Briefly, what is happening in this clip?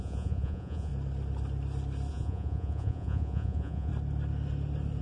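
A car's engine and tyres running with a steady low drone, heard inside the cabin while driving slowly. A dog pants on the back seat.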